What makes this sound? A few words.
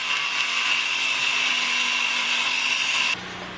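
circular saw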